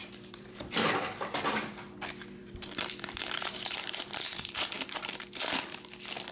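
Foil wrapper of a Panini trading card pack crinkling and tearing as it is peeled open by hand, in irregular bursts of crackling.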